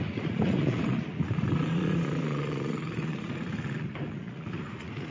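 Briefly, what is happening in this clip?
Motor scooter engines running as the scooters ride past, the engine pitch wavering up and down.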